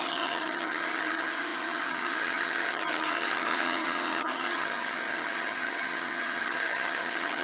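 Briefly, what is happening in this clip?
Hoover Elite 600 upright vacuum running steadily as it is pushed over carpet: a constant motor-and-fan whine of several steady tones over rushing air. It has a 6-amp motor, a 9-blade fan and a brush roll sweeping the pile.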